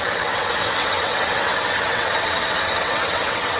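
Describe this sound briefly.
Model railway PTA bogie wagons rolling along the track in a steady stream: the running rumble and hiss of small metal wheels on rail.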